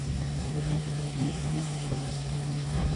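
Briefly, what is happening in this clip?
Longtail boat's stern-mounted inboard engine running steadily at cruising speed, a constant low drone, with water rushing and splashing along the hull.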